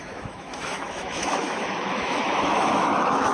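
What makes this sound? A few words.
wind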